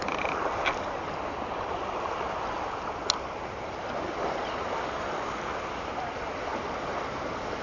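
Small waves washing onto the shoreline with wind on the microphone, a steady rushing wash. A single sharp click about three seconds in.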